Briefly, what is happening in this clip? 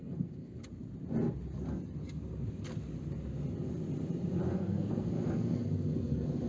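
Datsun On-Do's 1.6-litre engine and manual gearbox heard from inside the cabin as the car pulls away and drives off.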